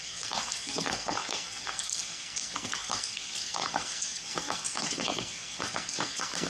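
Raindrops dripping through the tree canopy onto leaves: irregular sharp ticks, several a second, over a light hiss.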